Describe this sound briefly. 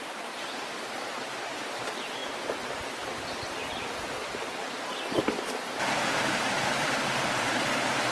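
Irregular knocks, rumbles and splashing beside a canoe as a fish is handled over the water.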